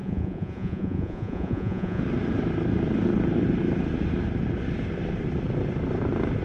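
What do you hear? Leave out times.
The twin Pratt & Whitney R-2000 radial engines of a de Havilland Canada DHC-4 Caribou running at low taxi power, propellers turning, with a steady low drone.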